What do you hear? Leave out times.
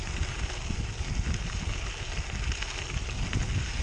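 Bicycle tyres crunching and crackling over a gravel road, with wind buffeting the microphone in gusts of low rumble.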